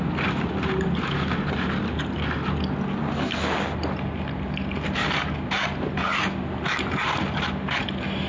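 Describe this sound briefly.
Eating crispy fried chicken by hand: crunching and chewing, with fingers tearing the chicken and scraping and rustling in a styrofoam box lined with plastic.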